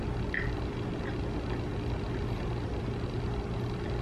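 Person chewing food with the mouth closed, giving a few faint mouth clicks, the sharpest about half a second in, over a steady low hum.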